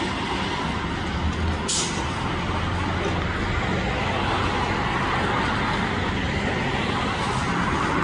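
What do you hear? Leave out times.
A New Flyer XD40 transit bus's Cummins ISL9 diesel idles at a stop.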